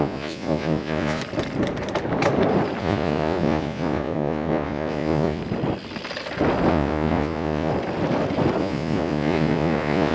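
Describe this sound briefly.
Wind buffeting the camera microphone and tyres rolling over a dirt trail as a Santa Cruz Bullit e-mountain bike descends at speed, with a few sharp knocks from the bike over the rough ground.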